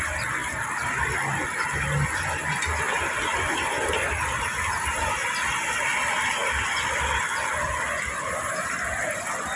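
Steady background hiss with an uneven low rumble underneath; no call or distinct event stands out.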